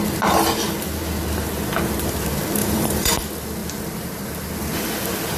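Metal spoon stirring diced potatoes in a frying pan, clinking and scraping against the pan about four times, the loudest clink about three seconds in.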